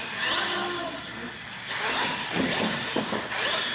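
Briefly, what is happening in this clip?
Radio-controlled monster truck running on a concrete floor: its motor whines up and down in pitch as it speeds up and slows, with repeated knocks from bumps and landings. Voices can be heard in the background.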